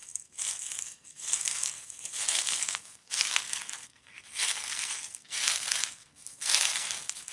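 Footsteps crunching through dry leaf litter on a hardwood-forest trail, about one step a second.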